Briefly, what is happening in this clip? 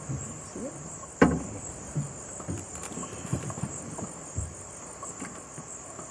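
Steady, shrill insect chorus, with scattered soft knocks and thumps.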